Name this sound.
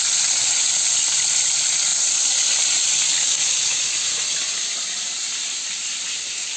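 frying pan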